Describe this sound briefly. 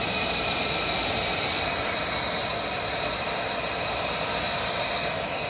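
F-35 fighter's Pratt & Whitney F135 turbofan running steadily while the jet stands parked: a loud, even jet noise with several high steady tones.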